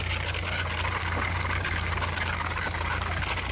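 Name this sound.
running water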